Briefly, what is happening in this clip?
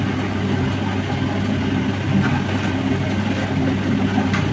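Plastic bubble wrap crinkling, with light knocks and clicks as an induction cooktop is handled and turned over.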